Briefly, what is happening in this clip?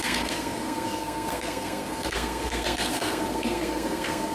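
Computer keyboard typing.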